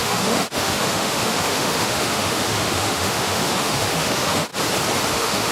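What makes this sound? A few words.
noise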